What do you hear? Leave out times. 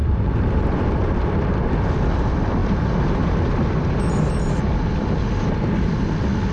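Wind rumble on a bike-mounted action camera during a slow road-bike climb, with scattered small clicks.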